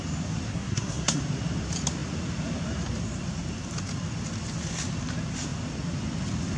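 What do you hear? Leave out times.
Steady low outdoor rumble.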